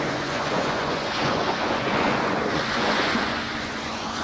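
Small waves washing in over a sandy beach, surging louder near the middle, with wind buffeting the microphone and a faint steady hum underneath.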